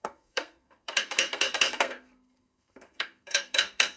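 Quick runs of sharp metallic clicks and taps from steel parts being worked together: the rack-forward kit plate being brought into line on a Nissan S13 subframe. A couple of single taps come first, then a dense flurry about a second in and another run of taps near the end.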